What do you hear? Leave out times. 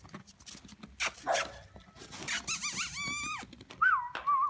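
Snow crunching under small paws.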